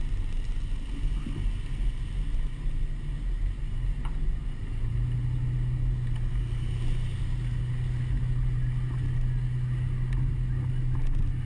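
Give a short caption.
A car engine running at a steady low hum with road and wind rumble as the car rolls slowly along the street.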